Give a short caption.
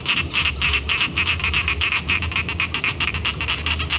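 Rice-paddy frogs calling in chorus.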